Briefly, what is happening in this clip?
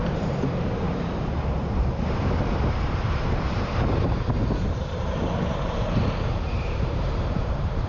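Steady road traffic heard from a moving bicycle, with a heavy low rush of wind over the microphone.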